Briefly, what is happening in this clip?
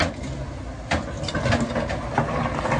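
Heavy diesel machinery running with a steady low rumble, with repeated sharp knocks and clanks scattered unevenly through it.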